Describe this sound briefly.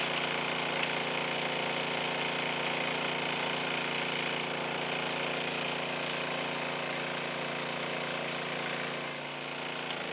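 Honda EU2200i inverter generator running under about 1570 W of heater load.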